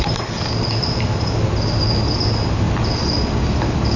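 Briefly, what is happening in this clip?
Scattered light clicks and taps from a miniature pinscher and a miniature schnauzer moving and chewing at a toy.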